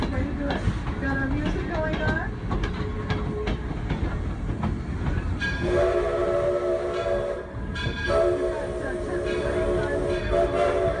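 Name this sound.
train whistle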